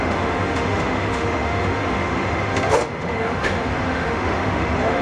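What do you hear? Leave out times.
Steady mechanical drone with a low hum, the background running of commercial kitchen machinery.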